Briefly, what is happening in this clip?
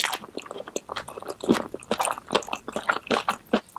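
Close-miked eating of boneless chicken feet in chilli sauce: biting and chewing, with many quick irregular wet clicks and smacks.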